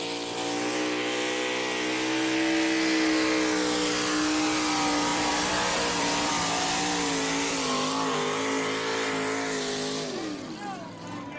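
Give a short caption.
Two-wheel-drive Chevy pulling truck's engine run hard under load down the track.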